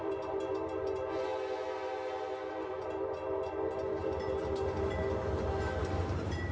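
Diesel locomotive air horn sounding one long blast that fades out about six seconds in. Under it and after it, the locomotive's low engine rumble and wheel clicks on the rail joints as the train passes.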